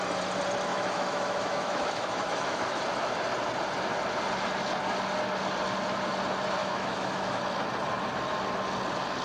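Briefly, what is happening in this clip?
A reversing alarm beeping over and over above the running diesel engine of heavy earthmoving plant, with a few clunks.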